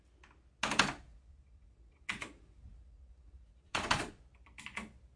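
Computer keyboard keys pressed in four quick clusters of clicks, keying in a KVM switch hotkey that switches the shared monitors to the other computer.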